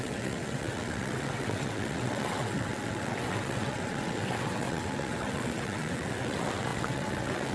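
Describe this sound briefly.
Steady rushing and splashing of a shallow forest stream at close range, with a faint high tone that comes and goes several times.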